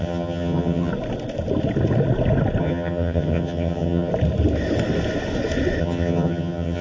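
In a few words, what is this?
scuba bubbles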